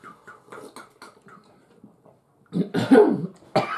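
Small quiet clicks and sips, then a person coughing loudly several times, starting near three seconds in.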